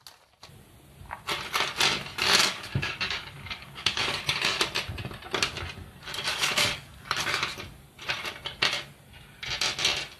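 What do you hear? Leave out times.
Foil LEGO polybag crinkling and tearing as it is handled and opened. A few light clicks come first.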